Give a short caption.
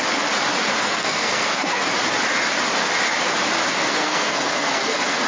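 Steady rush of a shallow river running over rocky rapids.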